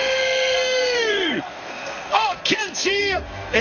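A French-language hockey commentator's drawn-out shouted goal call: one high note held for about a second and a half, then falling away. A few words of excited commentary follow.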